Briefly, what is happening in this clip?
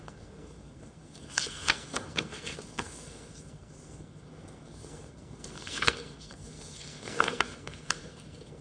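A square sheet of origami paper being handled and folded on a wooden tabletop: soft rustling and sliding, with several short, crisp swishes as fingers run along the folds to crease them.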